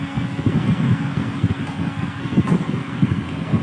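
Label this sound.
fan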